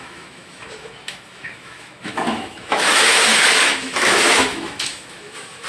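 A single-door refrigerator being shifted by hand on its stand: a scraping rush lasting about a second near the middle, with lighter knocks and scrapes before and after it.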